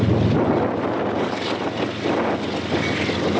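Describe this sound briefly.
A diesel-hauled freight train passes close by. The locomotive's engine drones at a steady low pitch.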